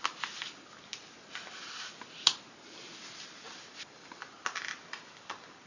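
Soft rustling of fabric and scattered small clicks as a lace-up corset is fastened at its metal front closure, with one sharper click about two and a half seconds in.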